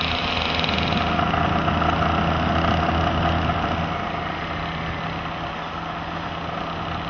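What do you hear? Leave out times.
Small moped engines running steadily under way.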